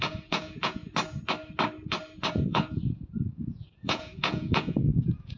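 Steel tool hammering at a freshly welded corner of a steel window frame to knock off the welding slag: a quick run of sharp metallic strikes, about three a second, each ringing briefly in the steel. A pause of about a second, then a few more strikes, lighter near the end.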